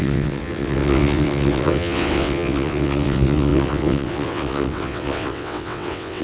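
A small boat's motor running under way, with wind on the microphone and water splashing around the hull; the low part of the engine sound drops away about four and a half seconds in.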